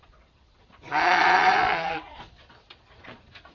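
A Garut sheep bleats once, a loud call lasting about a second and starting a little over half a second in, with light scattered clicks and knocks around it.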